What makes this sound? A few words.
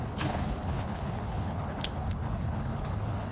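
small animals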